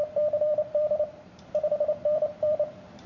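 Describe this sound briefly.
Morse code (CW) signals from a ham transceiver's speaker on the 17 m band: several stations' keyed tones at slightly different pitches overlapping, a CW pileup of callers, with static crackle and clicks between them.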